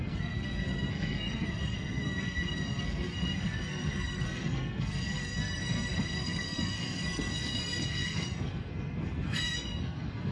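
Intermodal freight train's well cars rolling past with a steady low rumble and a high-pitched steel wheel squeal. The squeal breaks off briefly about halfway through and again for about a second near the end.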